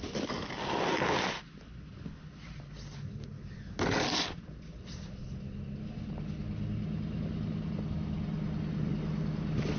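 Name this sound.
truck engine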